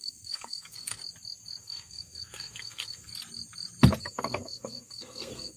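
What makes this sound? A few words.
insects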